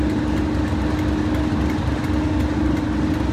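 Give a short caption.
Diesel train engines running loud and steady with a held hum.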